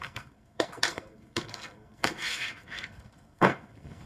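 Tarot cards being gathered up and shuffled on a wooden tabletop: a string of sharp card clacks and taps, a brief swishing shuffle midway, and the loudest knock a little before the end as the deck is squared.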